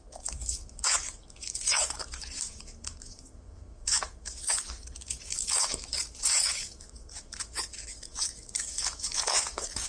Tearing metallic paper when opening package - Rasgando papel metalizado ao abrir o pacote
Tearing metallic paper when opening a package. The audio was extracted from a product unboxing
open, Tearing, unpacking, opening, paper